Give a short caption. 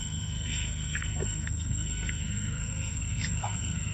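A macaque biting and chewing a ripe mango: faint, scattered wet chewing clicks over a low steady rumble, with a faint steady high tone throughout.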